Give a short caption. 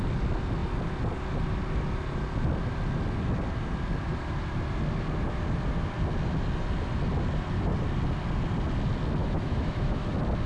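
Wind buffeting a camera microphone on a moving motorcycle, a steady low rumble, with the motorcycle's engine running at cruising speed faintly underneath.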